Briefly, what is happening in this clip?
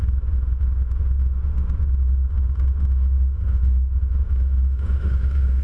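Motorcycle running at road speed, a steady low rumble mixed with wind noise on the microphone.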